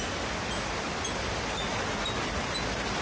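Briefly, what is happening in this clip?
Waterfall: a steady, even rush of water cascading over rocks, with faint brief high tinkles scattered here and there.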